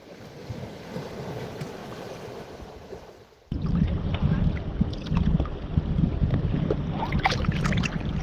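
Sea waves washing on a pebble beach as a soft, steady wash. About three and a half seconds in it cuts to loud sloshing and slapping of sea water against a camera at the water surface, with sharp splashes toward the end as waves wash over it.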